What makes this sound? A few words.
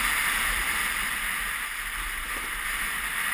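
wind noise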